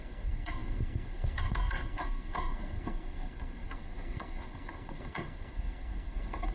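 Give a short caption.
Screwdriver turning out the spring-loaded mounting screws of a stock CPU cooler on a motherboard, the metal tip and screws giving irregular sharp clicks and ticks, about fifteen over the span.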